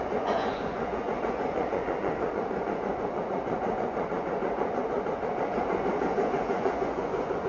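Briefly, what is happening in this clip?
Electric train running, heard from inside the carriage.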